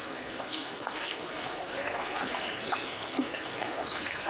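Insects shrilling in a steady high-pitched drone, with faint scattered drips and light splashes as a gill net is lifted out of a shallow river.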